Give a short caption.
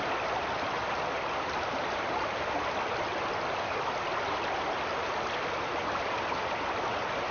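A shallow woodland brook running over stones: a steady rush and babble of water.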